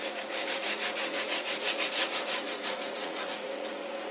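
A long knife sawing back and forth through a baked lemon drizzle loaf cake, slicing off its uneven lower part: a quick rasping stroke repeated several times a second, fading out about three and a half seconds in.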